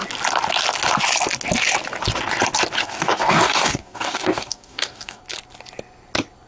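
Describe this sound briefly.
Foil-wrapped O-Pee-Chee Platinum hockey card packs crinkling and tearing as they are taken out of their cardboard box and one is ripped open.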